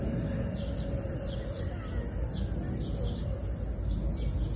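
A small bird chirping over and over, short high chirps about twice a second, over a low steady outdoor rumble.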